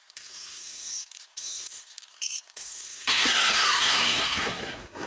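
Black & Decker two-speed jigsaw cutting a circle through a thin old fence board, running in short bursts that stop and start several times. After about three seconds a louder rushing noise with a whine falling in pitch takes over.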